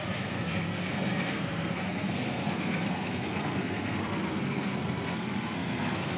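Many small motorcycle engines running and revving at once, a loud steady mass of engine noise with no single bike standing out.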